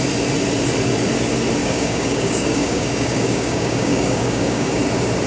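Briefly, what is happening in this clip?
de Havilland Canada Dash 8-200's twin turboprop engines and propellers droning steadily on the landing approach, heard from inside the cockpit: a low humming tone over a constant airflow hiss.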